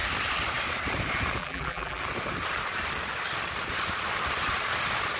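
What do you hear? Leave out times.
Surf: small waves breaking and washing up the sand in a steady rush, with wind buffeting the microphone.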